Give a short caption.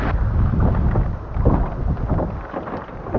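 Wind buffeting the microphone over water rushing along a small sailboat's hull.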